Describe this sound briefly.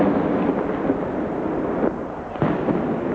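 Maltese aerial firework shells bursting one after another, a dozen or more booms whose rumbling tails run into each other.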